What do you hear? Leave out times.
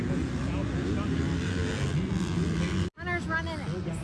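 Motocross dirt bikes racing on the track, engines revving up and down as they go through the gears.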